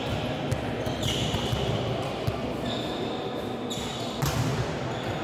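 Volleyballs being struck and bouncing on a sports-hall floor during a team drill: a run of irregularly spaced thuds.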